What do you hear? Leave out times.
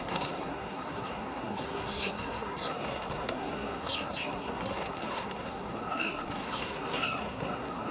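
A flock of house sparrows at a seed feeder: scattered chirps and wing flutters as birds fly on and off, over a steady low background hum.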